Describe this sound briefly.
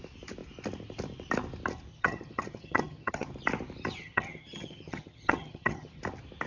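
Pestle pounding ginger and green chillies into masala in a kunda, a traditional Punjabi mortar.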